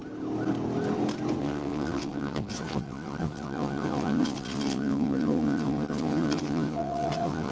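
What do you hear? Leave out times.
Police cruiser siren sounding during a pursuit, heard from inside the car, its pitch sweeping up and down in wail and faster yelp cycles over engine and road noise at highway speed.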